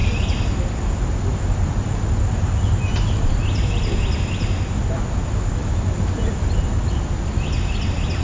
Soundscapes > Urban
AMBSubn-Summer Outside small apartment complex, insects, birds, traffic, Gandy's Apt 1130AM QCF Gulf Shores Alabama Zoom H1n
Small apartment complex on souther gulf coast island, summer morning.